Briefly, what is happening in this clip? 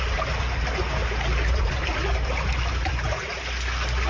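Water trickling steadily through a roadside drainage gutter under steel checker-plate covers.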